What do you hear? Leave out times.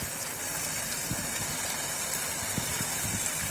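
Chicken in masala sizzling in a pan: a steady hiss with small scattered crackles and pops.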